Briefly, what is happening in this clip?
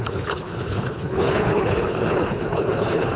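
Small splashes and drips of water against a kayak hull.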